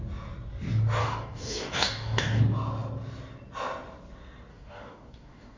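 A man's heavy, ragged breathing and gasps, several breaths about a second apart, growing fainter toward the end.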